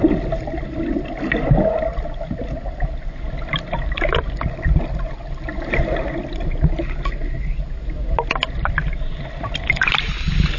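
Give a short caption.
Water sloshing and gurgling around an action camera dipped below the surface beside a boat's hull, with a steady hum underneath and a few sharp knocks.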